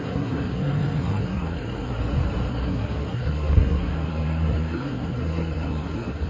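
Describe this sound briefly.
Air-cooled scroll chiller with Danfoss scroll compressors running, giving a steady low hum.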